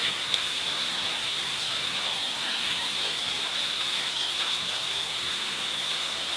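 Steady rain falling during a thunderstorm, an even hiss with a few sharper drop ticks here and there; no thunder.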